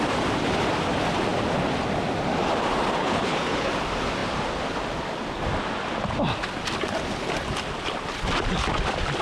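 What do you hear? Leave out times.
Sea swell washing over a rock platform: loud, rushing whitewater close to the microphone.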